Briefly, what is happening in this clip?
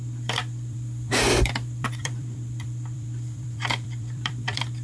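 Plastic cover of a vintage Smoke Sentry 1806 smoke detector being pressed and worked onto its base.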